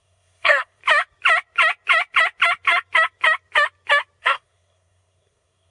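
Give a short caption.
Turkey yelping.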